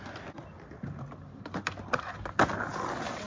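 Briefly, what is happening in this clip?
Skateboard on concrete: several sharp board clacks and impacts.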